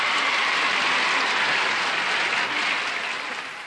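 Studio audience applauding, a steady wash of clapping that fades away near the end.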